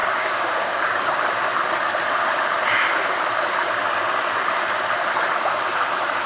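River water rushing steadily, a continuous even noise, with water swirling around a gold pan held under the surface.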